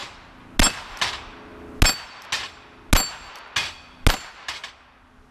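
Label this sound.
revolver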